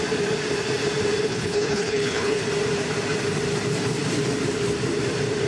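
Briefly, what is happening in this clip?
Long freight train running, heard from aboard: a steady rolling rumble of wagon wheels on the rails, with a steady hum-like tone held over it.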